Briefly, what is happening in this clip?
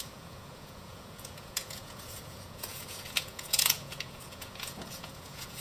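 A sheet of brown origami paper being folded and creased by hand: soft, irregular crinkles and crackles of the paper.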